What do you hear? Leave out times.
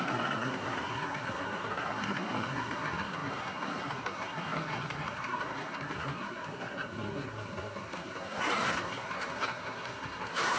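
Motorcycle engine running steadily at low speed while riding.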